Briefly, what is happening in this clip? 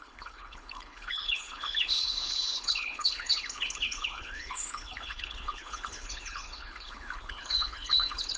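Recording of birds chirping and trilling over a faint hiss.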